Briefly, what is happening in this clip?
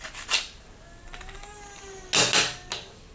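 Sharp clicks and knocks of 3D-printed plastic parts being handled and fitted together with a screwdriver on a wooden table.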